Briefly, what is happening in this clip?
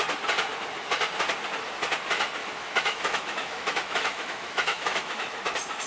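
Electric multiple-unit passenger train passing close by. Its wheels click in a steady clickety-clack over the rail joints.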